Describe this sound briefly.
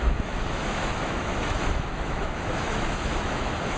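Rapids of the swollen James River, a steady rush of fast water, with wind buffeting the microphone.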